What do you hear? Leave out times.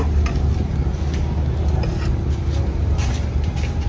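Kitchen utensils knocking and scraping against pots and dishes during cooking, a scattering of light clinks over a steady low hum.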